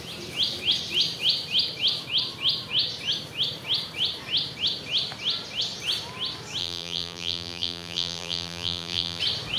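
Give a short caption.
Outdoor birdsong: short high chirps repeated over and over.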